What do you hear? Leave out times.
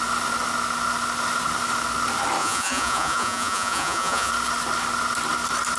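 Light clicks and taps of hands handling a plastic wireless receiver unit.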